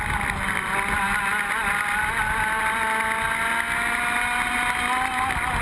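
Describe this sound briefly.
Iame X30 125cc two-stroke kart engine at racing speed, heard onboard. Its pitch rises along the straights and drops sharply several times as the kart slows for corners, ending in a long climb up through the revs.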